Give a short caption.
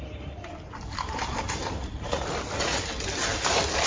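Plastic packaging crinkling and crackling as it is handled.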